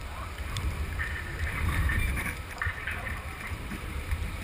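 Muffled underwater noise picked up through a speargun-mounted camera's housing: a steady low rumble of water moving past it, with a faint uneven hiss.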